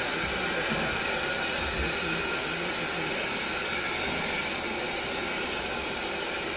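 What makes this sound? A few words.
video playback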